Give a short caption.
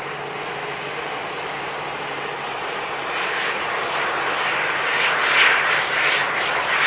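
Cessna Citation CJ3's twin Williams FJ44 turbofans at takeoff power as the jet accelerates down the runway.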